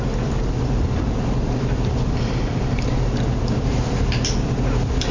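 Room tone: a steady low hum with an even hiss, broken by a few faint clicks.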